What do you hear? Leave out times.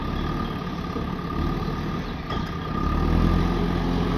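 Diesel engine of a JCB backhoe loader running and working up and down in pitch as its front bucket scoops soil and tips it into a tractor trolley, with the tractor's engine running alongside.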